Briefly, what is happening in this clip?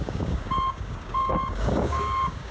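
John Deere 544H wheel loader's diesel engine revving as it works snow with its pusher blade, with several heavy clunks and knocks.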